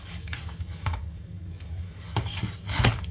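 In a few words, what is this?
laundry basket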